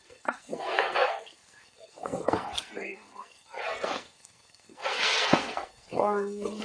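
Stiff waterproof fabric of a roll-top backpack rustling and crinkling in several separate bursts as its top closure is folded and rolled down, the loudest burst about five seconds in, with a few short voiced sounds from a person in between.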